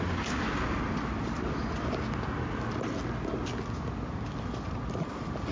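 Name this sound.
footsteps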